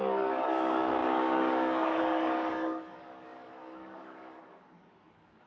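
A motor vehicle's engine going past: a steady hum with hiss, loud for about three and a half seconds, then dropping away and fading out.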